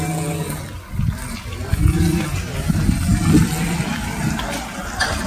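Low, uneven outdoor rumble with no clear single source.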